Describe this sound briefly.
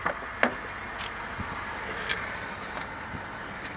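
Car door and handling noises: scattered clicks and knocks over a steady background.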